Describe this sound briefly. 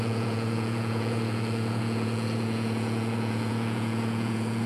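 Large John Deere four-wheel-drive diesel tractor running steadily under load while pulling a disc harrow.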